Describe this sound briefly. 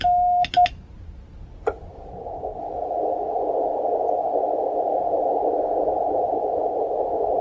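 Morse code (CW) sent on a straight key and heard as the sidetone from a Tecsun PL-330 receiver: a single steady tone keyed in groups of short and long elements, with sharp clicks at the key-downs, where the receiver's AGC distorts briefly on the strong signal.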